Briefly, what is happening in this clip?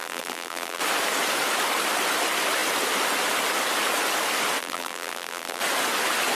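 Nature-sounds recording of flowing water: an even, unbroken rushing hiss with no change in level.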